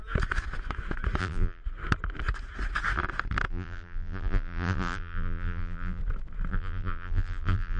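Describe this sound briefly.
Inflatable snow tube sliding and scraping down a packed-snow run, with wind buffeting an action camera's microphone as a steady low rumble and frequent sharp knocks as the tube bumps along.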